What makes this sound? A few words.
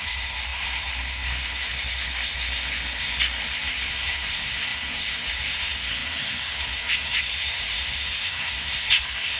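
locomotive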